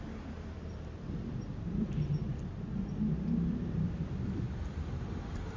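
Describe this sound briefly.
Wind buffeting the microphone of a phone carried on a moving bicycle.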